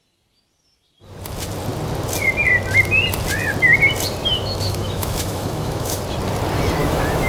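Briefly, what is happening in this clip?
Birds chirping in short clustered bursts over a steady hiss of outdoor background noise.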